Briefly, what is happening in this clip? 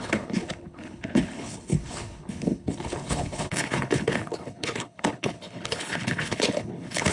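Small objects being handled: many irregular clicks, knocks and light clinks, with rustling between them.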